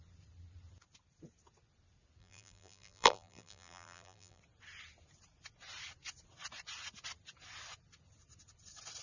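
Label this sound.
hand rubbing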